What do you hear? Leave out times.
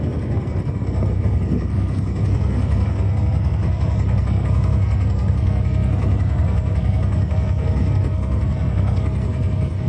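Diesel engine of a wooden abra water taxi running steadily underway, a loud low drone with a thin steady hum above it.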